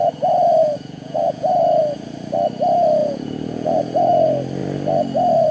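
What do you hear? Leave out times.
Spotted doves cooing: short notes, each dropping slightly in pitch, repeated in runs of three or four with brief pauses between runs.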